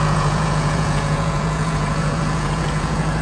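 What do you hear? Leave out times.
New Holland Ford 7740 tractor's diesel engine running steadily under load while pulling a four-furrow plough.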